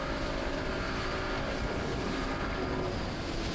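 Small fishing boat's engine running steadily under way, a constant drone of tones under a rush of noise and low rumble.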